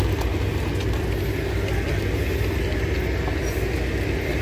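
A steady low rumble that flutters unevenly, with a faint hiss above it.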